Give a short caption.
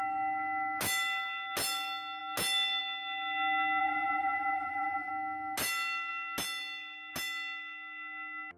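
Old school fire alarm bell struck in a coded pattern.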